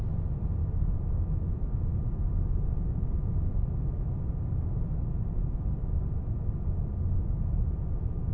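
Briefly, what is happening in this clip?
A steady low rumble with a faint, constant high hum over it.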